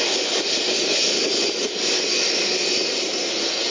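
Twin-engine jet airliner's engines running at taxi power as it moves into position for takeoff: a loud, steady jet rush and whine.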